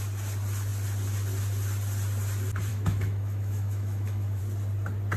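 Steady low machine hum in a kitchen, with a few soft taps and one dull thump about two and a half seconds in as hands press and stretch pizza dough on a marble counter.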